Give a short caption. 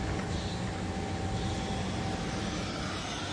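CNC router running and routing a melamine sheet.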